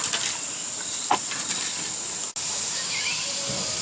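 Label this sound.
hiss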